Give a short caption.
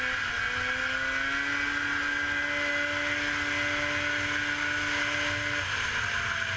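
1977 Polaris TX-L snowmobile's two-stroke engine running hard at high revs.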